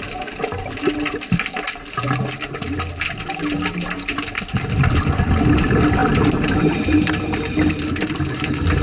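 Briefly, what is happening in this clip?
Underwater water noise picked up by a diving camera.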